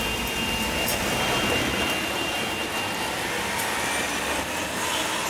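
Street traffic heard from inside a moving car: a steady rumble of engines and road noise, with a faint steady high whine that fades out about halfway through.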